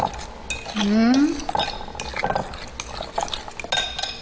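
Metal fork stirring wet batter in a glass mixing bowl, with repeated clinks and scrapes of the fork against the glass.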